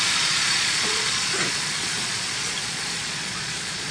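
Forest ambience: a steady, even high hiss, with a faint short chirp about a second in.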